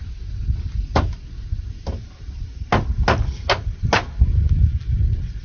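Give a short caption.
Hammer blows on the wooden roof boards: a couple of separate strikes.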